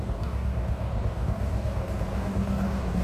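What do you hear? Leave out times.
Engine idling steadily, a low rumble with a rapid, even pulse.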